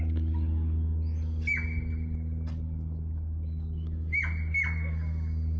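Herding whistle blown as commands to a sheepdog working sheep: three short, high, steady blasts, one about one and a half seconds in and two in quick succession near the end.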